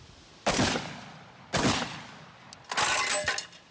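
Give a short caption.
A Tokarev TBP semi-automatic 12-gauge bullpup shotgun firing shot after shot, each a sharp blast with a short echo.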